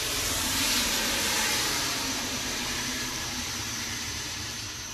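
A car driving past: its tyre and road noise swells to its loudest about a second in, then slowly fades. A steady high insect trill runs underneath.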